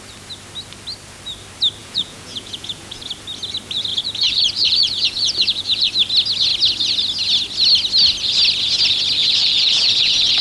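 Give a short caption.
A large flock of baby chicks peeping.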